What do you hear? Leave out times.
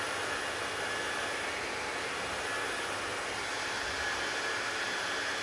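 Handheld hair dryer blowing on hair: a constant rush of air with a high whine that fades and comes back several times.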